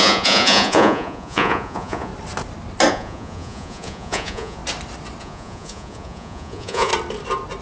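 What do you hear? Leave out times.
Hammer striking the steel chain case of a wing harrow to split it open.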